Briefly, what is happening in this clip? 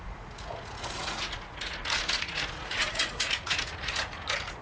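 Marble-elevator mechanism of a kinetic sculpture door: marbles and metal parts clicking and clacking in a quick irregular run.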